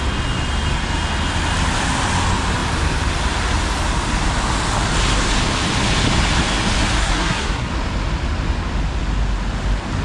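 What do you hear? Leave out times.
City traffic on a rain-soaked road: cars and city buses pass, and their tyres hiss on the wet asphalt over a steady low engine rumble.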